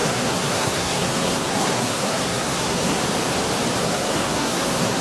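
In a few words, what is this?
river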